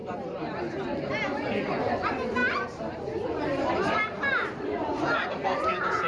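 Many voices of children and adults talking over one another at once, a steady busy chatter with no single speaker standing out.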